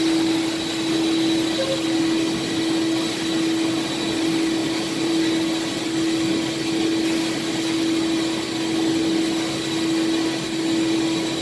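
Electric air blower running with a steady hum, pumping air into the poly flotation tubes of an air boat lift that holds a boat raised out of the water.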